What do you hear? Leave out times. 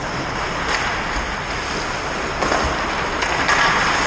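Ice hockey game in an indoor rink: scattered clacks and knocks of sticks, puck and skates on the ice and boards, with players' short shouts now and then.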